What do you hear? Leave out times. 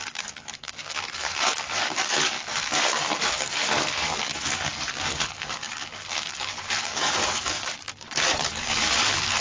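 Clear plastic wrapping crinkling and crackling as it is pulled off a pack of diamond painting drills.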